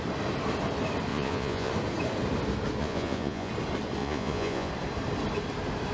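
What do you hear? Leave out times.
CSX freight train's cars rolling past close by: a steady, loud noise of steel wheels on rail.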